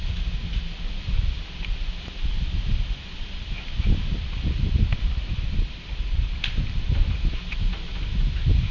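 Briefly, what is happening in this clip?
Uneven low rumble of wind and handling noise on the microphone as the camera is moved about.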